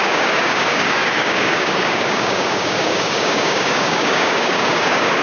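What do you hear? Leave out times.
A steady, even rushing noise like flowing water.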